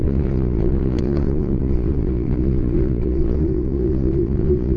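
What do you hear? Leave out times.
Wind rushing over the microphone of a camera riding on a moving bicycle, with a steady droning hum from the ride along paved road.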